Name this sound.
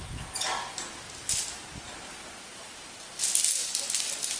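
chain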